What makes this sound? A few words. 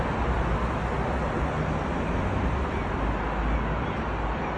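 traffic noise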